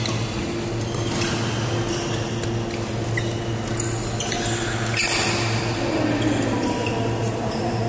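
Badminton rally: racket strikes on the shuttlecock and short squeaks of shoes on the court floor, with the loudest, sharpest hit about five seconds in. A steady low hum runs underneath.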